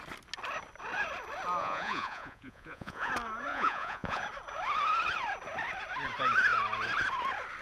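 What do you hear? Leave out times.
Electric RC rock crawlers (an Axial Wraith and a Losi Twin Hammers) climbing over rocks. The motors and gears whine, rising and falling in pitch with the throttle, and there are scattered knocks and scrapes of tyres and chassis against the rock.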